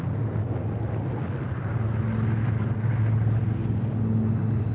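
Low, steady rumble of an erupting volcano's billowing ash cloud. A low held droning note joins it about two seconds in.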